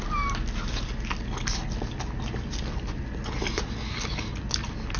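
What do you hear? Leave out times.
Close-up mouth sounds of a person chewing a big bite of a cheese-covered bacon steak burger: wet smacks and irregular clicks.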